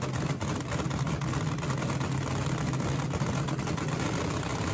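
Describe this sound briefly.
Supercharged V8 of a vintage front-engine dragster cackling at a steady, loud idle through open exhaust headers.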